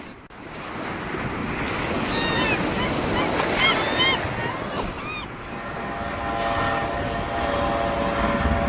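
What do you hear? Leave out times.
Wind and water noise like waves.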